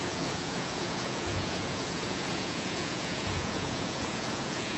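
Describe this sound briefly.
Muddy floodwater rushing past in a fast torrent: a steady, loud hiss of moving water, with low rumbles coming and going underneath.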